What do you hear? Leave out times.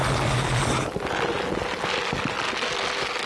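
Layered sound-design texture.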